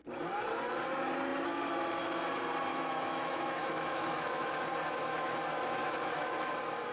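Electric meat grinder switched on about a third of half a second in. Its motor whines up to speed, then runs steadily while grinding a cheese-laced meat blend a second time.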